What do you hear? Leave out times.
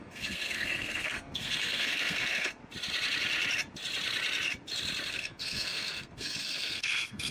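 Wood lathe turning.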